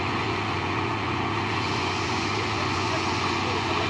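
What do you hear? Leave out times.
New Holland combine harvester running steadily while its unloading auger pours threshed wheat onto the ground, a loud continuous engine and machinery drone with a constant low hum.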